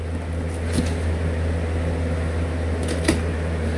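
Steady low hum with a few faint knocks and light rubbing of cardboard as a boxed item is slid out of a cardboard shipping carton.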